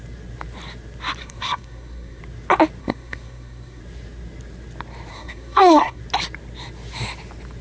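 Newborn baby making short coos and grunts: a few brief sounds spread out, the loudest about six seconds in with a falling pitch.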